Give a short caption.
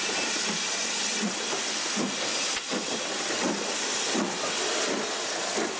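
BR Standard Class 4MT 2-6-0 steam locomotive No. 76079 working hard as it pulls a train away.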